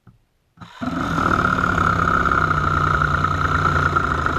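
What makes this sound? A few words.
reciprocating saw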